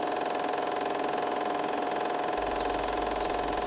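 A small motor running steadily, with a constant hum and a fast, even rattle. A low rumble joins about two and a half seconds in.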